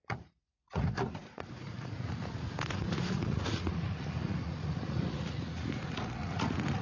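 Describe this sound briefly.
A car door being opened, with a few sharp clicks and knocks as someone climbs out of the car, over a steady low hum of a running vehicle.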